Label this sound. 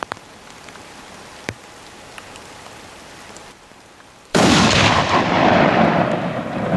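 rifle shot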